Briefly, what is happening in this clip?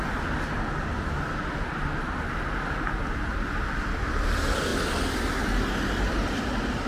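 City road traffic: a steady rush of cars driving past, with several vehicles passing close by one after another.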